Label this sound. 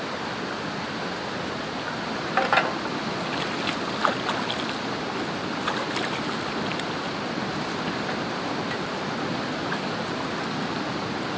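river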